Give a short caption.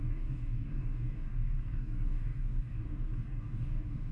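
Heavy wind noise on the microphone over a low road rumble from a Mercedes-AMG A45 driving along a rough mountain road, the engine and exhaust barely heard beneath it.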